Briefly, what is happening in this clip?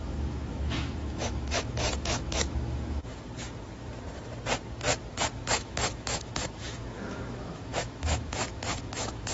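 Pencil scratching on paper in short, quick strokes that come in clusters with pauses between.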